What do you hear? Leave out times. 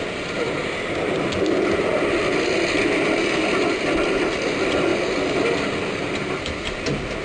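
Homing pigeon cooing.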